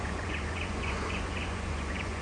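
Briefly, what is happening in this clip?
Wild birds singing: several rapid trills of quick ticking notes and scattered short chirps, over a steady low hum.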